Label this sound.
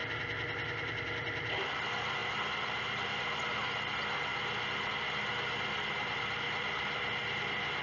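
lathe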